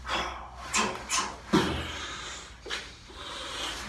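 Irregular rustling and knocking of a person moving about on a wooden floor, with clothing swishing: about five short noisy strokes, spread unevenly.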